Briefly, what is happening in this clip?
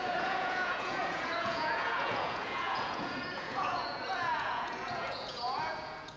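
Basketball game on a hardwood gym court: the ball bouncing and sneakers squeaking on the floor, over the voices of the crowd.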